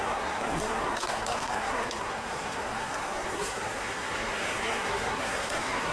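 Steady road traffic noise, with a few sharp crinkles and clicks of thin plastic bags of dipping sauce being tied off with rubber bands.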